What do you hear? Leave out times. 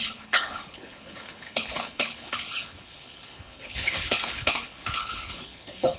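A metal ladle scraping and clinking against an aluminium pot as milky semai is scooped out and poured into an aluminium basin, in irregular strokes with splashes of the liquid pudding.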